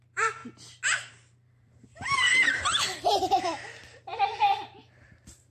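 Small children laughing and squealing: two short squeals about half a second in, then a long burst of high-pitched giggling and a shorter one near the end, as an older child plays roughly with a baby.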